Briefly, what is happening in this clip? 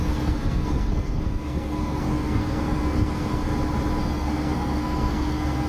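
Diesel engines of a Mahindra Arjun Novo 605 DI tractor and a Fieldking combine harvester running together at a steady speed while the combine unloads grain into the tractor's trolley. It is a constant machine hum with no revving.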